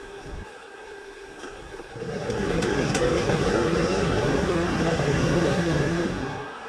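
Diesel engine of a Volvo wheeled excavator running steadily. It comes in about one and a half seconds in and fades near the end, with a couple of sharp metallic clicks about two and a half seconds in.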